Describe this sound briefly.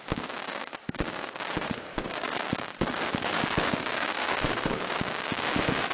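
Fireworks compound cake (91 shots in mixed 20/25/30 mm calibre) firing in rapid volleys: sharp launch thumps and bursts over a dense crackling haze.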